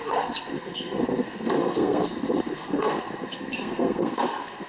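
Tennis rally: the ball is struck sharply by racquets four times, about one hit every 1.3 seconds.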